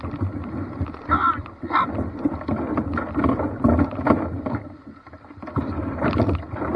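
Paddled small boat on a river: irregular water and hull noise with scattered knocks, and muffled voices now and then.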